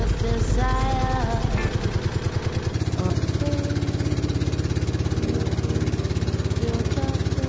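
Small boat engine of an outrigger boat running steadily with a fast, even beat. A voice is heard briefly about half a second in.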